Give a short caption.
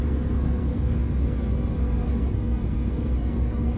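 Rolls-Royce BR715 turbofans of a Boeing 717 heard from inside the cabin beside the engine on final approach: a steady low rumble with a high engine whine that rises and falls slowly as the thrust changes.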